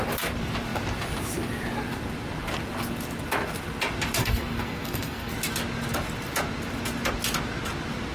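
Scattered light clicks and taps of a steel tape measure being handled and held against the truck bed, a dozen or so irregular ticks over a steady low hum.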